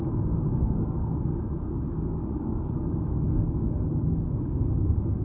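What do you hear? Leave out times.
Steady low rumble of a car driving at an even pace, road and engine noise with no change in speed.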